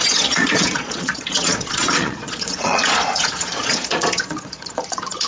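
Water running in a thin stream from the boiler's drained piping into a plastic bucket, with a few sharp metal knocks from a pipe wrench working the union of the feed valve.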